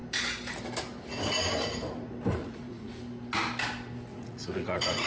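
Metal cutlery and dishes being handled and put away, clinking and clattering in a series of irregular sharp knocks, over a faint steady hum.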